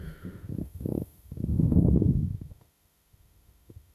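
Low rumbling handling noise from the camera being moved: several short bursts, with the longest and loudest about two seconds in.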